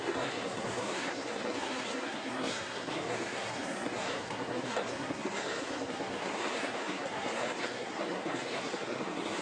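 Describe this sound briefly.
Freight train's cars rolling past at speed at close range: a steady loud rattle and rumble, with wheels clacking irregularly over rail joints.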